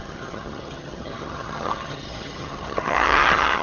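Low, steady arena background noise. About three seconds in a sharp knock, a fainter one about half a second later, and a swell of crowd noise.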